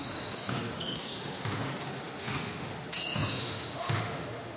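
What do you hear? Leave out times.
Sounds of a basketball game in a gym: sneakers squeaking and feet pounding on the hardwood court, the ball bouncing, and players' voices, all echoing in the large hall.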